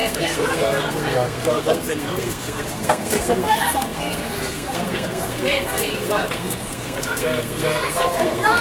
Old Town Quebec Lower Street July 24th 2010 1pm
Quebec, QC, Canada, 24 July 2010, 13:00